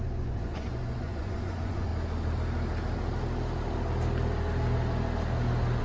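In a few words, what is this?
excavator engine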